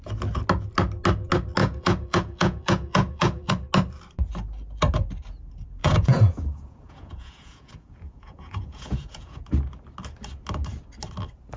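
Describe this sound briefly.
Hand-tool work on a softwood toy fuselage: a chisel paring and scraping shavings in short, scattered strokes.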